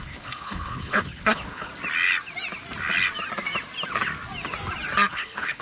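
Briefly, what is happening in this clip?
Domestic ducklings peeping, many short high calls in quick succession, mixed with the honking calls of adult farmyard ducks.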